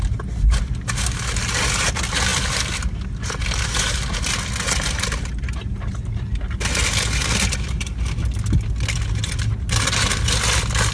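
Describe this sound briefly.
Chewing a mouthful of fried chicken sandwich with crunchy jalapeño bits, in soft noisy stretches.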